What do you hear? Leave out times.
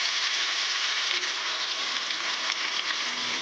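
Seasoned chicken pieces searing in hot oil in a nonstick pan: a steady sizzle and crackle of frying, with a few light clicks.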